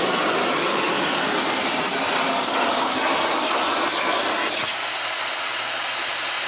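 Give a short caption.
CNC plasma torch cutting steel plate.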